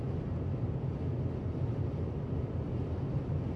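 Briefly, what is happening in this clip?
Steady low road rumble of a car cruising at motorway speed: tyre noise on the asphalt with engine hum, heard from inside the car.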